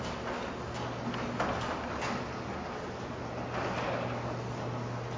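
LiftMaster Professional chain-drive commercial garage door operator switched on at the wall button, starting at once and running steadily with a low hum as it raises a large steel sectional door along its tracks.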